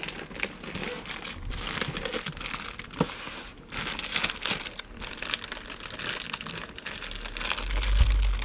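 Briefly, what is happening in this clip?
Plastic packaging bags and wrap crinkling and rustling as they are handled.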